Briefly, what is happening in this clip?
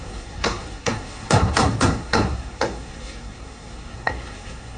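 Wooden spatula stirring chicken wings in a simmering coconut-milk sauce, knocking and scraping against the pan in short irregular clusters, over a faint sizzle of the sauce.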